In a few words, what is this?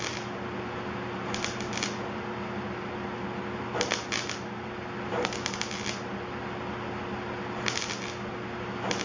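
welder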